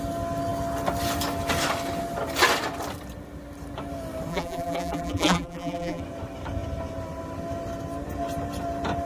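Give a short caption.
JCB 3DX backhoe loader's diesel engine running steadily with a constant hum while the backhoe digs and loads murum. A few short knocks and rushes of noise from the bucket and soil break in.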